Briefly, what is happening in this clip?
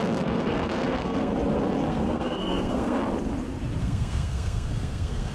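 Jet noise from the F-35C's single F135 afterburning turbofan as the fighter pulls a tight high-g turn.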